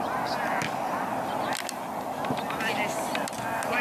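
Open-air soccer field ambience with faint, distant players' and spectators' voices, broken by a few short, sharp knocks of a soccer ball being kicked on the pitch.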